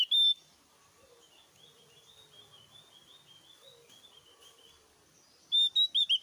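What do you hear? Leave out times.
Javan grey-throated white-eye (opior Jawa) singing.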